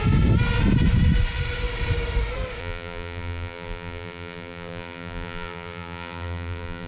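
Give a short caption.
Custom-built FPV quadcopter hovering, its brushless motors and propellers giving a steady whine whose pitch wavers slightly as the throttle is held.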